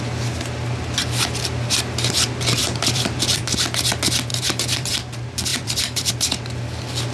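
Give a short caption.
Hands handling a playing card over a clear plastic bag on carpet.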